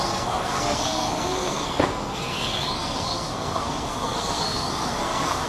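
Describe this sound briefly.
Small electric RC cars racing, their motors whining in short rising and falling pitches over a steady rushing noise.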